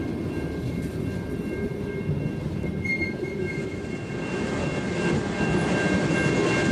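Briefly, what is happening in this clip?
Loaded grain hopper wagons rolling past with a steady rumble of wheels on rail.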